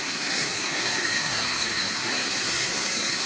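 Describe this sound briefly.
Brewery bottle conveyor running.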